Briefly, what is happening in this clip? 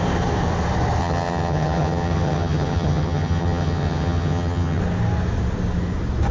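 A vehicle engine running steadily with a low rumble.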